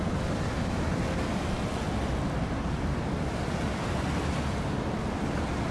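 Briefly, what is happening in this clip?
Wind buffeting the microphone over the steady wash of choppy sea water.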